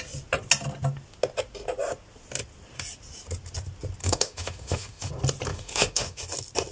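Small craft scissors snipping at a cardboard sleeve around a plastic box: an irregular run of short sharp snips and clicks, mixed with the box being handled.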